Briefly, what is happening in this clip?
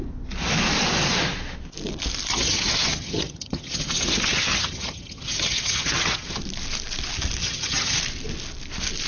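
Close crinkling and crackling as sheets of dried paint skin and bubble wrap are handled and peeled apart, running on with a few short breaks.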